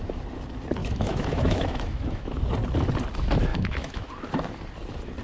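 Mountain bike ridden fast down a rough woodland trail: tyres on dirt and the bike rattling and clattering over roots and logs, with a steady low rumble underneath.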